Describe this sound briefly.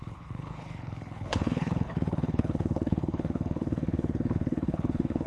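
Enduro motorcycle engine heard close up from the riding bike, revving and pulling hard over rough forest track.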